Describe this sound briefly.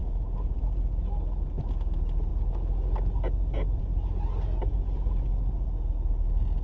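Jeep Cherokee XJ driving slowly over a rough dirt trail, heard from inside the cab: a steady low rumble of engine and tyres, with scattered knocks and rattles as it goes over bumps.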